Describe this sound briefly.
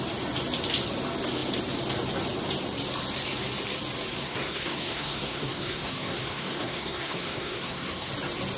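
Shower running: a steady stream of water spraying and splashing in a tiled shower.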